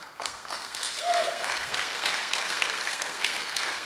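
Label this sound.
applause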